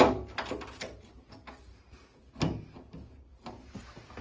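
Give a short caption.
Gloved hands refitting parts inside a combi boiler.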